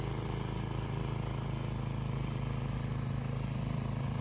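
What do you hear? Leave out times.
Gas-engined two-stage snow blower running steadily at a constant pitch while its auger takes in snow and throws it out of the chute.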